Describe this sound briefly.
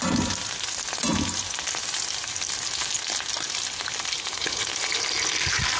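Breakfast food sizzling and spitting in fat in a Petromax SP32 wrought iron skillet: sausages, square sausage, black pudding, tattie scones and eggs. A steady hiss runs throughout.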